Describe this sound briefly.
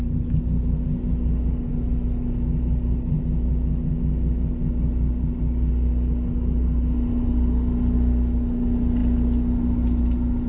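Sportfishing boat's engine running with a steady low drone, heard from on deck.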